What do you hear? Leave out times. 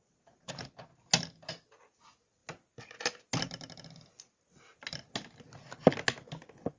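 Plastic LEGO pieces clicking and rattling as they are handled and pressed together, in irregular clicks.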